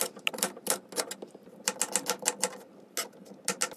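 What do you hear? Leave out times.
Kitchen knife chopping a carrot on a plastic cutting board.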